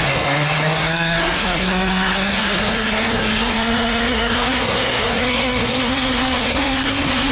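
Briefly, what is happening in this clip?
Parilla 125cc two-stroke kart engine heard onboard at racing pace, loud and close. Its pitch climbs as the kart accelerates and drops sharply off the throttle into corners, several times over.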